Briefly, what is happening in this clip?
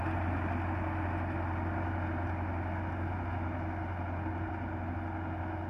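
Belarus 510 tractor's diesel engine running steadily under load as it pulls a cultivator through a flooded rice paddy.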